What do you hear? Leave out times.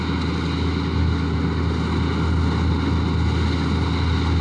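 M132 combine harvester running steadily while harvesting, its feeder house chain loose.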